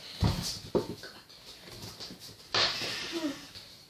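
Two dull thumps about half a second and a second in, then a loud breathy vocal outburst from a child just before three seconds, all amid movement in a small room.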